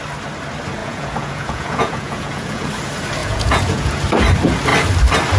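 A low, steady rumble, then from about halfway through a run of irregular knocks and thumps, the loudest a little past the middle.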